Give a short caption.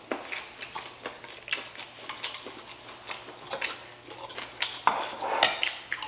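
Spoons clinking and scraping against ceramic and stainless steel bowls and plates during a shared meal: irregular clinks and taps.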